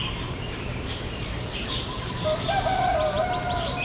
Bird calls, Early morning, Crowing sounds
Zoom H2n MS+XY